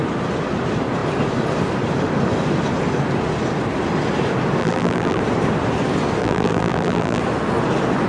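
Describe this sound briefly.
Empty coal cars of a freight train rolling past at a steady speed: a continuous noise of steel wheels running on the rails.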